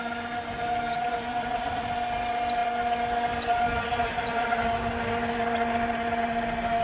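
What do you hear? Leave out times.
Radio-controlled scale model boat running at speed on the water.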